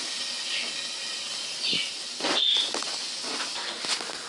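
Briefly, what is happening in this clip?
Steady hiss with scattered rustles and clicks from the recording device being handled.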